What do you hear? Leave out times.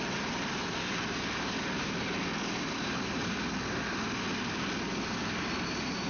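Airbus H145 rescue helicopter starting up: a steady high turbine whine.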